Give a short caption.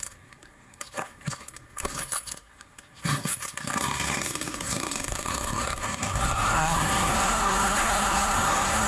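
Kawasaki 24cc two-stroke brush-cutter engine pull-started.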